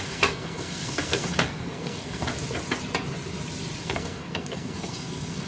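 Raw chicken pieces sizzling in hot oil over browned onions in a stainless steel pressure cooker, stirred with a wooden spoon that scrapes and knocks irregularly against the pot's sides and base.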